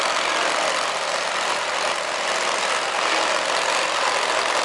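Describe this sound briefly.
Supercharged engine of a two-wheel-drive pulling truck idling steadily while it moves slowly on the dirt track, with no revving.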